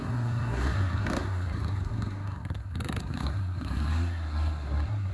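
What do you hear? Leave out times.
Yamaha Kodiak ATV's single-cylinder four-stroke engine running and revving up and down as the quad turns tight circles, tyres churning through snow and mud. A few knocks and rattles come from the machine along the way.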